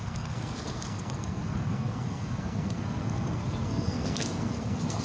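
Wind rumbling on the microphone, a steady low buffeting with a few faint clicks near the end.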